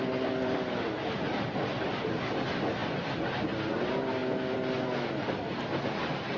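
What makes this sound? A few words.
train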